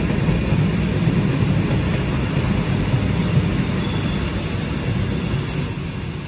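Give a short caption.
Freight train of open box wagons passing close by behind a diesel locomotive.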